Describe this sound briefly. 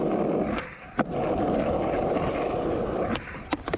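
Skateboard wheels rolling on concrete with a steady rumble.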